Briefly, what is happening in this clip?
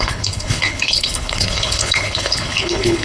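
Plantain dough pieces frying in hot oil in an aluminium frying pan: a steady sizzle with irregular sharp crackles and pops as the oil spits around the freshly added dough.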